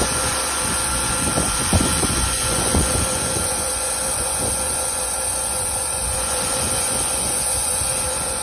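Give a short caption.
Pressure washer's engine running steadily.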